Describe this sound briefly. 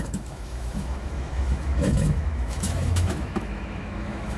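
Vehicle engine idling with a low, steady hum.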